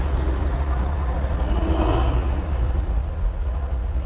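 Steady low background rumble, with faint, indistinct sound swelling slightly about two seconds in.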